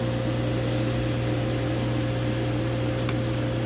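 Steady low electrical hum with a faint, constant higher tone above it, unchanging throughout.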